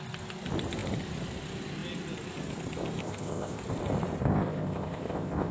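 Busy street traffic: motorcycles, auto-rickshaws and cars running, a steady low rumble with passing swells.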